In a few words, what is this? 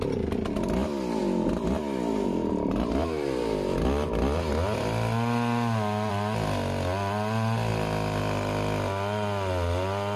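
chainsaw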